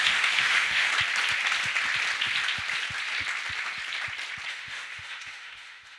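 Audience applauding, a dense patter of many hands clapping that fades out gradually toward the end.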